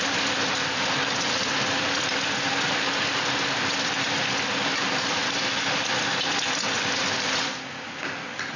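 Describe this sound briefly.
Beef bacon and eggs sizzling loudly in a frying pan, a steady dense crackle.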